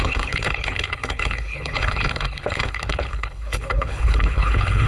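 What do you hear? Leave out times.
Onboard sound of a Traxxas Stampede 2WD RC monster truck driving, taken from a camera mounted on top of it. There is a steady low rumble of wind and buffeting on the microphone, the motor and drivetrain whine, and frequent knocks and rattles as the truck bounces over the ground.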